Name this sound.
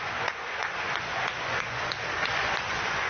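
footsteps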